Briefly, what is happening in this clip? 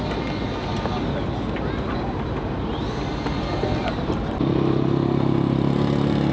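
Vehicle engines running at a steady idle, the note changing abruptly a few times.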